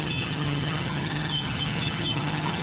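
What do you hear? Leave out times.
Steady engine and road noise of motorcycles and cars moving slowly together in a motorcade.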